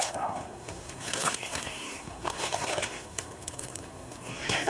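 Asphalt shingles and sheet-metal step flashing being handled on a roof: scattered light taps, scrapes and crackles, with a few sharper clicks.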